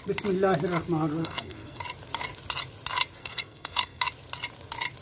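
Metal fork scraping and tapping on a small clay bowl in a quick run of clicks as chopped green chillies are pushed off it, over onions and tomatoes sizzling in hot oil in a clay karahi.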